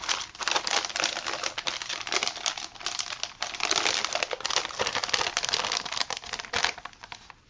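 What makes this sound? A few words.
plastic bag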